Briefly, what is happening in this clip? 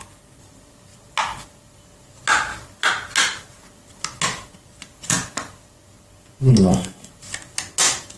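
Snap-on plastic back cover of a Samsung Galaxy J5 phone being pried off by hand: a run of sharp, irregular plastic clicks and snaps as its clips let go.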